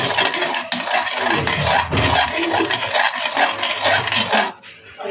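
Potatoes in thick masala with yogurt being stirred and fried in a pan. The utensil scrapes and clicks against the pan in quick, uneven strokes, then stops near the end.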